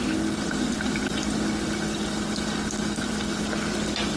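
Samosas slow-frying in oil in a saucepan: a faint, quiet sizzle with scattered small pops and ticks, the sharpest near the end. A steady low hum runs underneath.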